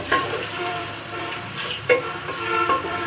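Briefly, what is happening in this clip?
Sliced onions and green chillies sizzling steadily in hot oil in a nonstick pot, stirred with a spatula that scrapes and knocks against the pan at irregular intervals.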